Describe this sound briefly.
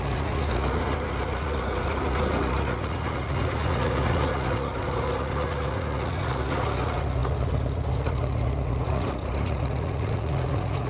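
Case 310 crawler bulldozer's engine running steadily as the dozer drives over the ground, its note shifting up and down a few times.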